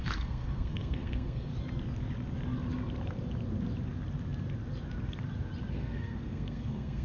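Several cats eating cooked rice off a metal tray: small scattered clicks and smacks of chewing and licking over a steady low rumble.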